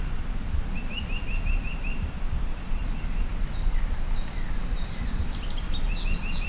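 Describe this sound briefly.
Several songbirds singing and trilling in the woods.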